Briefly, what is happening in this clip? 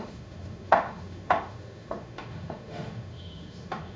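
A spatula stirring and tossing cooked rice in a nonstick kadai, with soft scraping and irregular knocks of the spatula against the pan.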